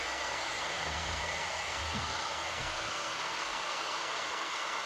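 Handheld hair dryer running steadily: a constant rush of air with a faint high whine.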